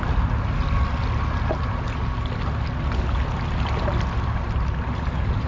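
Steady rushing sea-water noise with a deep low rumble beneath it, even throughout.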